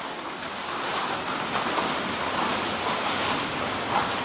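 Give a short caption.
Bare feet stepping and sliding on a training mat, with uniforms rustling, as a group of taekwondo students moves through a poomsae slowly, with soft scattered foot thuds.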